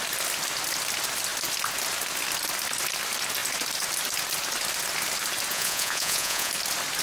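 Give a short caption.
Steady rain falling on a surface, an even hiss with many separate drop hits ticking through it, and no thunder.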